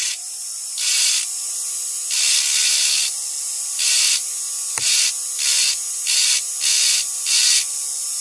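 Diamond burr in a rotary carving handpiece grinding wet fire agate in short repeated touches: a hissing grind that comes and goes about once or twice a second over a steady background hiss, with one sharp click about four and a half seconds in.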